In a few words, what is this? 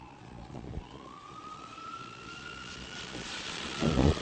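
siren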